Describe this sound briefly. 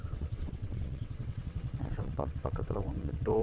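Motorcycle engine running at low speed with a steady, regular low pulsing.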